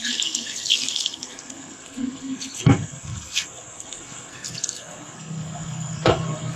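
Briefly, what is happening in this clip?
Water poured from a kettle into an aluminium pot of cabbage leaves, mixed with short knocks and clinks of the kettle and pot.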